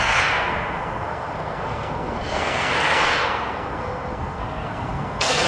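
Three loud bursts of hissing over a steady low rumble. The first two swell and fade over about a second and a half each. The last, near the end, starts and stops abruptly.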